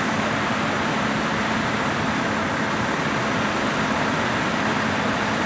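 Steady fireground din of fire apparatus running, with a steady engine or pump hum under a hiss of water from the ladder pipe's master stream. There is one brief sharp click near the end.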